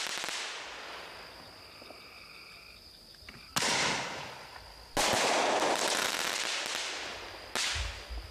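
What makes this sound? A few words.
fireworks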